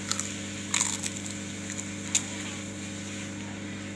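A child biting and chewing a crunchy snack: four or five short, crisp crunches in the first two and a half seconds. A steady low hum runs underneath.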